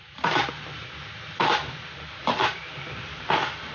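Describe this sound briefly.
Knife chopping spring onions on a cutting board.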